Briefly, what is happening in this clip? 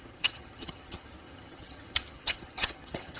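A deck of oracle cards being shuffled by hand: about nine sharp, irregular card snaps and flicks.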